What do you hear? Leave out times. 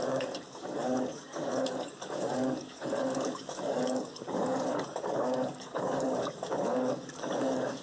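Electrolux Turbo Limpeza LM08 top-loading washing machine agitating a load in water. The agitator swishes back and forth in a steady rhythm, each stroke a surge of sloshing water over the motor's hum.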